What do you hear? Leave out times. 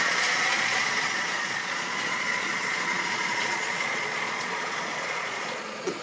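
Model railway trains running on track.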